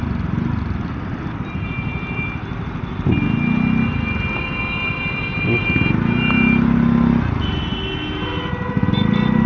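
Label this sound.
humming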